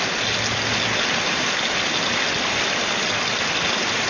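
Shallow creek water running over rocks: a steady, even rush.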